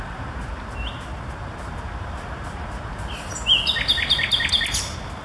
Soundscapes > Nature
Nightingale Singing in a Park, recorded with a phone
forest, spring, Singing, bird, Nightingale, birdsong, nature, vocalize, field-recording